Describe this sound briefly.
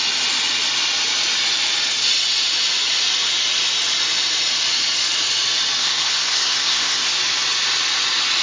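CNC plasma torch cutting sheet metal: the plasma arc and gas jet make a loud, steady hiss.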